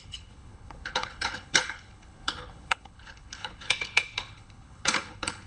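Steel wrench clinking against the jam nut and spring hardware of a Chromcraft chair's swivel tilt mechanism as the nut on the 3/8 spring bolt is tightened: a string of irregular sharp metallic clicks.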